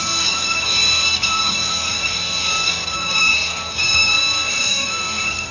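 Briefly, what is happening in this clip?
Fiber laser marking machine cutting a pattern out of thin metal sheet: a steady high-pitched whine with a ladder of overtones, wavering slightly as the beam traces the shape.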